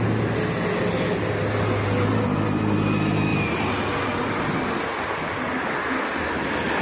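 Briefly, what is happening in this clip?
Busy street traffic with city buses passing close: engines running under load, one engine note rising early on, and a strong low engine drone later as a bus goes by.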